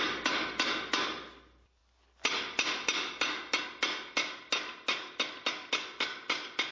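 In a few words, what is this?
hammer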